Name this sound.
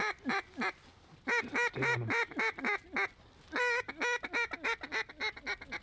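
duck call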